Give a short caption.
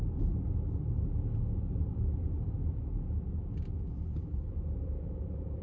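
Diesel car on the move: a steady, loud low road-and-engine rumble.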